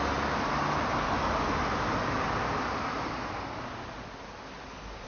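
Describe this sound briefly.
A road vehicle passing by.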